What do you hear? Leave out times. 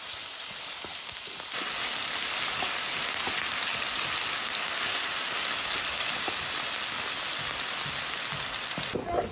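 Chopped onion frying in hot oil in a shallow metal pan: a steady sizzling hiss with fine crackles.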